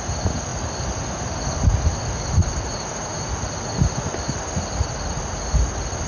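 Steady high-pitched chorus of insects, with a few short low bumps on the microphone.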